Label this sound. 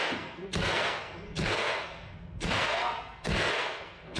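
rifle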